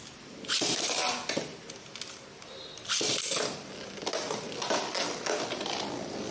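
Two Metal Fight Beyblade tops, Galaxy Pegasus against a defence-type combo, launched with a zip of the launcher about a second in. They then whir on the plastic stadium floor and clash with sharp clicks around three seconds in and again around five.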